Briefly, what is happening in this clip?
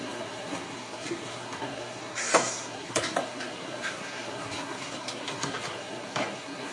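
A hard drive being slid and fitted into the metal drive bay of a steel PC case.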